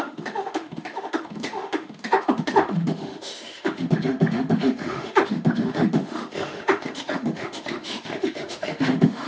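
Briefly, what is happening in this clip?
Solo human beatboxing: a fast, dense run of mouth-made percussion (kicks, snares and clicks) with pitched vocal tones woven through.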